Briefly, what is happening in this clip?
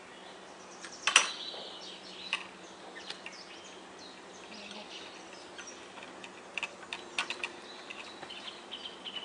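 Occasional sharp clicks and knocks from a metal telescopic pole and the nest box hanging on it as they are raised into the tree branches.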